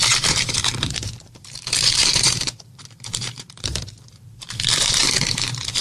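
Plastic wrappers of trading card packs being torn open and crinkled by hand: three short bouts of ripping and rustling, with a couple of light clicks between.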